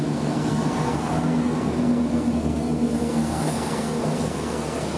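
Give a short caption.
Diesel passenger train running close by.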